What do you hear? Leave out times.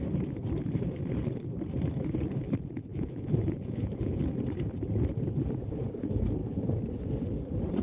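Cyclocross bike riding over bumpy grass, picked up through a camera mounted on the handlebars: a continuous, irregular rattling rumble of tyres and frame vibration with small knocks.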